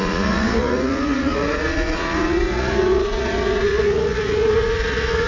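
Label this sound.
motorcycle engine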